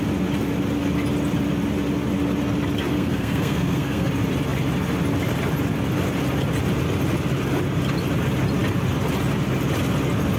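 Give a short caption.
Truck engine running steadily with road noise while driving along, an even hum that holds its pitch throughout.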